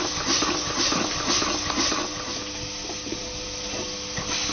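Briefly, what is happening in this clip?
Model Lincoln cross-compound steam engine running on compressed air.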